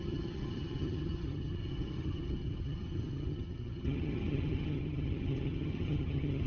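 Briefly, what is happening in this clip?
Inside the cockpit of an A-10 Thunderbolt II during takeoff and climb-out: the loud rumble of its twin turbofan engines and rushing air.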